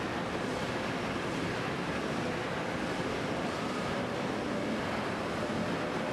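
Loud, steady roar of forge-shop equipment, with a faint hum running under it and no hammer blows.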